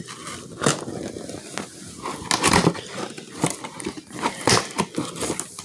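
A doll's display box being unpacked: packaging rustling and crinkling as it is pulled apart, with sharp snaps and tears at irregular moments, the loudest about two and a half and four and a half seconds in.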